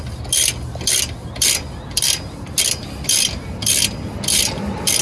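Hand ratchet wrench being swung back and forth, its pawl giving a short burst of clicks on each stroke, about two a second, while tightening a bolt during brake pad and rotor fitting.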